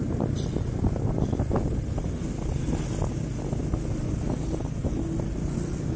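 Wind buffeting the microphone of a phone on a moving motorbike, a steady low rumble, with the motorbike's engine running underneath.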